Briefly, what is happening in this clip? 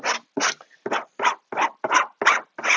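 Plastic squeegee scraping over a glue-soaked fabric doily on a fabric-covered wing in short strokes, pushing the bubbles out toward its edge.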